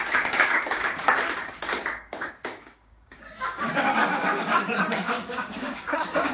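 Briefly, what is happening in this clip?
A small group of people clapping and laughing.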